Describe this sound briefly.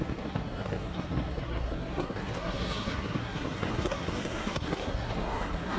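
Many fireworks going off at once in a continuous barrage of overlapping bangs, pops and crackles.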